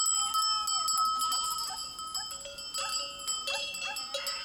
Montargil, Ponte de Sor Municipality, Portugal - goats and dogs-alentejo
Goat bells and dogs barking, Foros do Mocho, Montargil, mono, rode NTG3 shotgun, Fostex FR2 LE